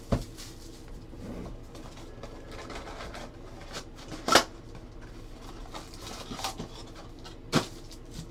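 Hands opening a cardboard trading-card box and pulling out its packs: rustling and scraping, with three sharp clicks or taps, the loudest about halfway through and another near the end.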